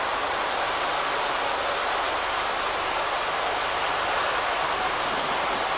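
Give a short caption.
Steady rushing outdoor noise.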